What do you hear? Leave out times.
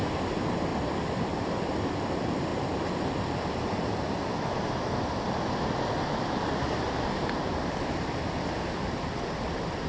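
Steady rush of flowing river water, an even noise that holds at one level throughout.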